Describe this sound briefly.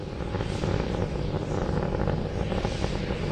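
SpaceX Starship prototype's Raptor rocket engines firing during ascent, heard from the ground as a steady rumble with crackle, now on two engines after a planned shutdown of the third.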